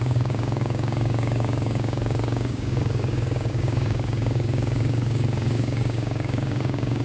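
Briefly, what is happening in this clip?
ATV (quad bike) engine running steadily under way on a rough dirt trail.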